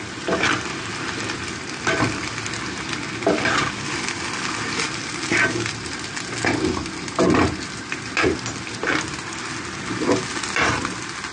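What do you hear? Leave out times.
Beef chunks frying with a steady sizzle as they are browned in a pan, while a metal spoon stirs and turns them, knocking and scraping against the pan at irregular moments.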